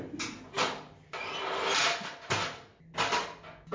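Footsteps and a metal stepladder being climbed: a few sharp knocks and rattles, with a longer scrape about halfway through.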